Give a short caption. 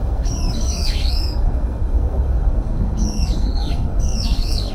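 A songbird calling in four short bursts of quick, falling whistled notes, over a steady low background rumble.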